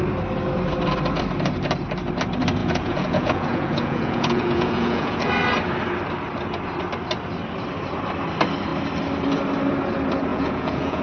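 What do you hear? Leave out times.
Scattered clicks and taps of a screwdriver and plastic fuse-box parts being worked under a truck's dashboard, over a steady hum of vehicles in the background.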